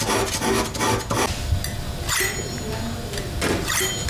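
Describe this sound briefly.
Steel ulu blade being sharpened.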